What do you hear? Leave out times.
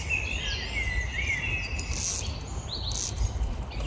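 Birds singing and chirping, many short calls overlapping at a low level, over a faint low rumble.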